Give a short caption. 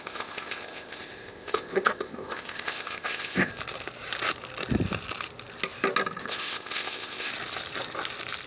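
Plastic packaging and a mailer envelope crinkling and rustling as fingers handle them.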